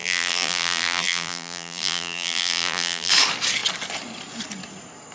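Rustling and crunching of dry forest-floor litter while wild mushrooms are picked. It comes in several short bursts and grows quieter over the last couple of seconds.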